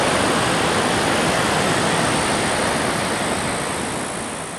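River rapids rushing over rocks: a steady, even wash of whitewater that fades out near the end.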